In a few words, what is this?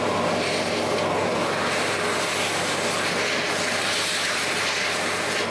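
vacuum cleaner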